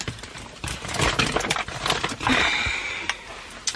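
Handling noise in a car: irregular rustling and scattered light knocks and clicks as someone shifts in the seat and handles a phone, with leaves of greenery brushing near the microphone. There is a brief squeak about two and a half seconds in.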